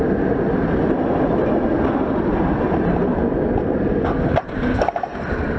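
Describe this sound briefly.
Roller coaster train running along its steel track: a loud, steady rumble of wheels and rushing air.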